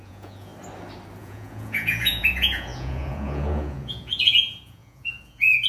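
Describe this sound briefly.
A caged cang jambul songbird singing.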